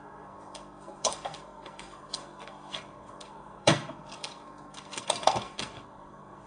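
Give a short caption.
Plastic clicks and knocks as a small electric blender is taken apart by hand: the motor unit lifted off the plastic jar and set down on the counter.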